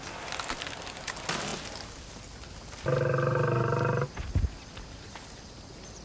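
African elephant giving one loud, buzzy, steady-pitched call lasting about a second, about three seconds in. A few short crackles come before it.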